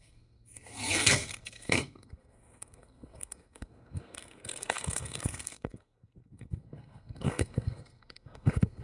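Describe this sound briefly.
Handling noise from a phone held against clothing: three bursts of rustling and scraping.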